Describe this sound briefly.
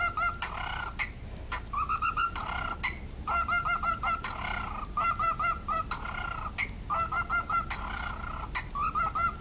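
Cockatiel beatboxing.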